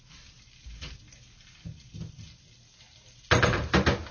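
A few soft knocks of bowls being handled, then about three and a half seconds in a loud, short burst of clattering and splashing at a stainless-steel kitchen sink, as water from the tap hits the dishes.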